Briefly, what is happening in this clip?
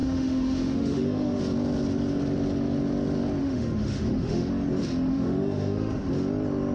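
ATV engine running under riding throttle, its pitch rising and falling again and again as the rider speeds up and eases off.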